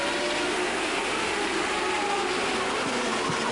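Onboard sound of a CART Indy car's turbocharged V8 engine running at speed, a steady engine drone under a constant rush of wind and road noise.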